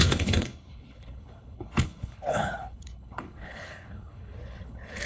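Metal scooter clutch parts being handled and pressed down on a concrete floor: a short rattling scrape at the start and a single sharp metallic click about two seconds in, with fainter handling noises between.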